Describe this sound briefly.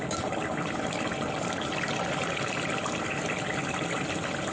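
Chicken and potato gravy bubbling and sizzling steadily in an aluminium pot on a gas stove as it is fried down, its water almost cooked off.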